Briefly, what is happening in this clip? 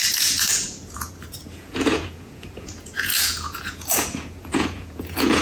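Doritos tortilla chips being bitten and chewed.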